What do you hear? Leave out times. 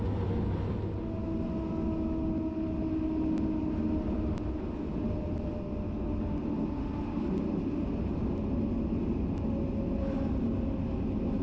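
Inside the cab of an SNCF BB 67400 diesel-electric locomotive: the engine and drive run steadily over the rumble of the wheels on the rails.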